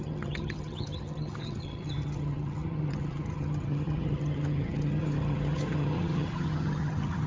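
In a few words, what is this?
vehicle engine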